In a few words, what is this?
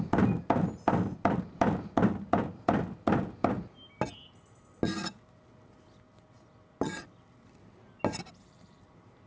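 knife chopping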